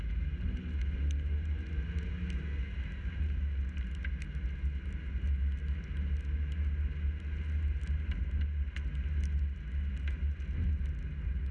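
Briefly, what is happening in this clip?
A car driving on rain-wet streets, heard through a GoPro mounted on its hood: a heavy low rumble of wind buffeting and road noise on the camera, with scattered ticks of raindrops hitting the housing. It grows louder and softer in stretches.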